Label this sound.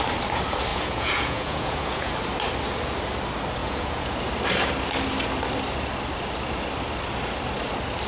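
insect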